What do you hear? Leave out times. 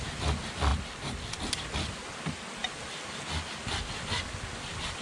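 Hand saw cutting the tops of upright wooden stakes in a stick wall, in uneven back-and-forth strokes with short pauses.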